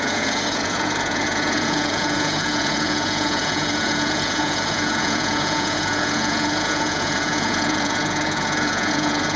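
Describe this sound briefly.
Wood lathe running steadily while a gouge cuts into a spinning wooden spindle: a continuous shaving, scraping noise over the steady hum of the lathe motor.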